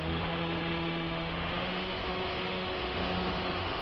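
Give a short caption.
Electric motor and propeller of an RC park-flyer plane, heard from a camera aboard it.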